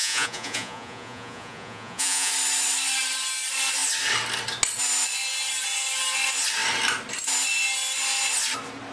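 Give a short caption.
4½-inch angle grinder with a thin cut-off disc, mounted in a chop-saw stand, cutting through stainless steel stock.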